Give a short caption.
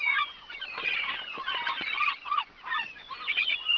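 A large flock of gulls calling all at once, many short cries overlapping in a continuous chorus.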